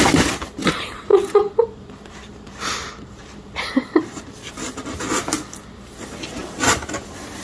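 Cardboard box crashing and rustling as a cat jumps into it, then scraping and crinkling as it moves around inside. There is a loud crash at the start, three short squeaky notes about one and a half seconds in, and softer scattered rustles and knocks after that.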